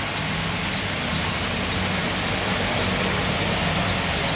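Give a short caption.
Steady splashing of falling water from an artificial waterfall.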